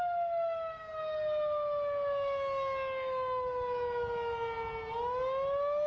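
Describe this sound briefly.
Federal Signal 2001-SRN rotating outdoor warning siren sounding its attack signal: a loud wailing tone that rises quickly, holds briefly.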